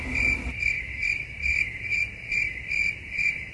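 Cricket chirping in an even rhythm, about two to three chirps a second over a steady high trill.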